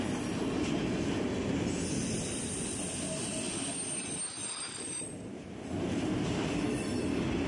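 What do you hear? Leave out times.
CSX autorack freight cars rolling past close by: a steady rumble of steel wheels on rail, dipping briefly a couple of times.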